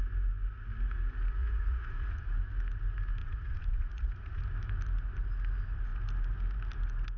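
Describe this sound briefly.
Rally car on a special stage: a few knocks in a quieter first stretch.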